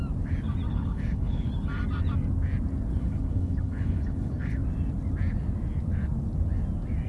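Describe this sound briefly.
Birds calling.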